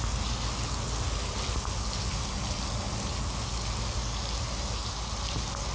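Steady splashing hiss of a floating pond aerator fountain, its spray falling back onto the pond surface, over a low rumble.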